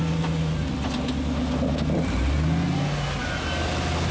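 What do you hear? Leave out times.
Jeep-bodied rock crawler's engine running under load as it climbs a rock ledge.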